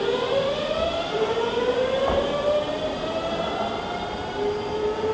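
Tobu 100 series 'Spacia' electric train's inverter drive and traction motors whining as it pulls away. Several tones rise in pitch together, then drop back and climb again a couple of times as it gathers speed, with a brief clank about two seconds in.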